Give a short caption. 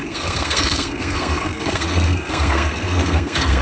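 Wood lathe running while a hand-held turning tool cuts the spinning end of a turned wooden vessel, a steady scraping cut with many short sharp catches and an uneven low rumble that comes and goes.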